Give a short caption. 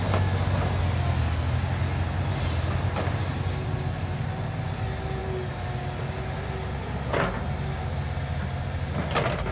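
Liebherr 964 crawler excavator's diesel engine running steadily under load, with a hydraulic whine that rises and falls as the boom, bucket and swing move.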